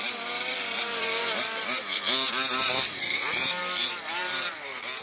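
Gas-powered HPI Baja 1/5-scale RC truck's small two-stroke engine revving, its pitch rising and falling over and over as it is driven, easing off briefly a few times.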